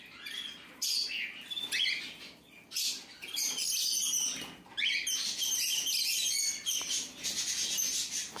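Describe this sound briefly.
Small cage birds chirping and twittering, many quick high calls overlapping almost without a break.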